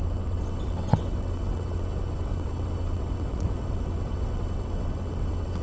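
Steady low electrical hum and hiss of an open broadcast audio line, with one brief click about a second in.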